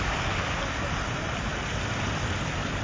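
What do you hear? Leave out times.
Water leaking through the gates of a concrete dam, spattering and splashing down the dam face into the river: a steady rain-like spatter over a constant rush of water.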